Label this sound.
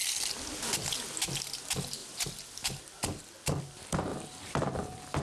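mortar and pestle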